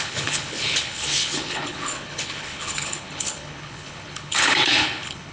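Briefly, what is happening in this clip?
A coiled cable with a round metal multi-pin connector rattling as it is handled and uncoiled: scattered small clicks and rustles.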